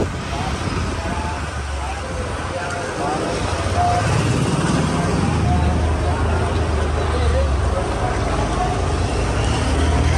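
Street ambience: faint background voices and the low hum of a motor vehicle engine, which grows louder about three seconds in.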